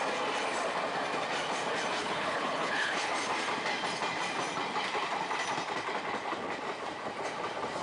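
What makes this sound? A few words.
train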